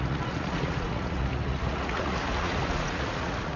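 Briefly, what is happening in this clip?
Choppy floodwater washing.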